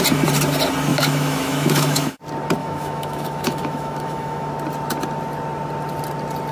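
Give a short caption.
Chef's knife slicing raw chicken on a thin plastic cutting board.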